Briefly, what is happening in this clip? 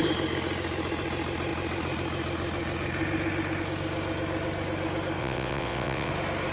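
2011 Cummins C8.3 inline-six turbo-diesel engine running: idling.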